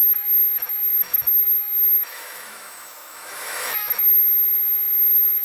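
Electric drill running in two bursts of about two seconds each, with a high whine that falls away between them and climbs again as the motor speeds back up.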